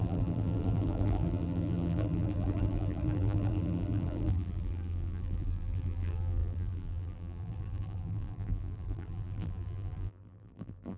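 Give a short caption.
Small classic car's engine running with road noise, heard from inside the cabin.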